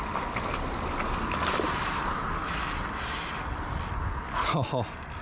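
Rasping, rubbing noise of a spinning reel being worked while fighting a hooked fish, with handling noise on the phone. About four and a half seconds in there is a short, loud falling vocal groan.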